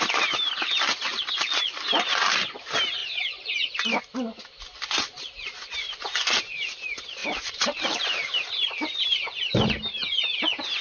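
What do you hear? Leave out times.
Fresh ears of corn being husked by hand: green husks ripped and snapped off in sharp tearing sounds, with a few dull thuds. Under it, chickens chirp rapidly and without a break.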